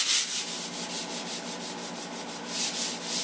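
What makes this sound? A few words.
sanding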